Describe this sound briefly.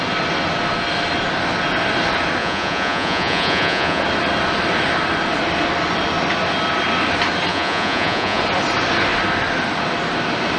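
An ANA Boeing 777-300ER's GE90 turbofan jet engines running steadily.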